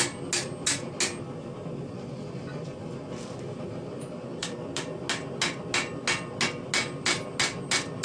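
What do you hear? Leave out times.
Blacksmith's hammer striking a steel acanthus leaf worked in repoussé over a stake.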